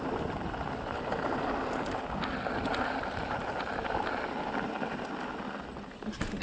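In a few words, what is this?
mountain bike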